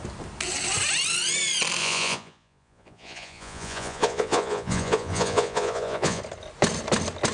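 Cordless drill running for about two seconds as it drives a screw to fasten a mitre saw down, its pitch rising and then dropping before it stops. After a short pause come a series of sharp knocks and clatter from handling the tool and saw.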